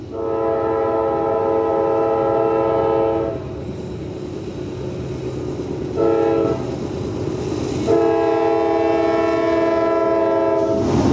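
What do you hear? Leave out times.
Union Pacific freight train's air horn blowing a long blast, a short one and another long one.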